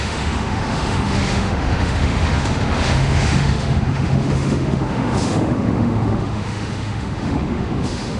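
CSX freight train rolling past, a steady rumble of wheels on rail.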